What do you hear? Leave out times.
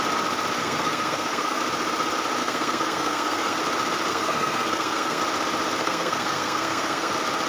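Multi-head computerized embroidery machines stitching: a steady mechanical running din with a constant high tone over it.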